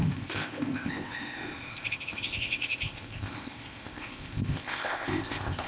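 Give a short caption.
Chickens calling.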